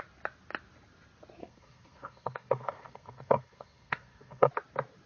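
Silicone pop-it fidget toy having its bubbles pressed by finger: a string of short, sharp pops at an uneven pace, three at the start and more in clusters through the rest.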